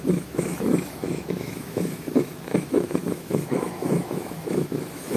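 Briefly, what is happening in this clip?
Tabby cat purring loudly in a steady, rhythmic pulse that swells and fades with each breath, a purr of pleasure while its ears are rubbed.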